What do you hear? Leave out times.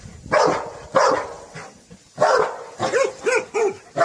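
Hunting dogs barking at wild boars in a pen during a boar-reaction test.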